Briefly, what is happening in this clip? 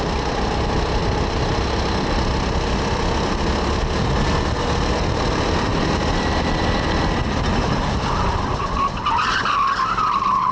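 Go-kart engine running hard at racing speed, heard from on board the kart, its pitch slowly rising and falling through the lap.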